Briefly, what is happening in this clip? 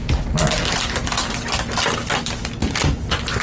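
A cardboard Panini Spectra football card box being opened and its foil-wrapped packs handled: irregular taps and clicks of cardboard with crinkling of the foil pack wrappers.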